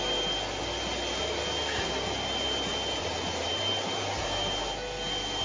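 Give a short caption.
Vacuum cleaner running steadily with a thin high whistle, its nozzle being run over a cat's fur.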